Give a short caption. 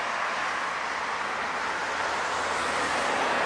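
Jet engines of a twin-engine widebody airliner at takeoff thrust as it lifts off and climbs out.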